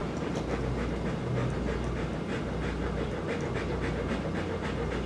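Rottweiler panting in quick, even breaths, several a second.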